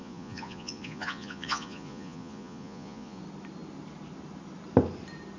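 A white bowl handled on a table: a few light clicks and taps, then a single dull knock near the end as it is set down.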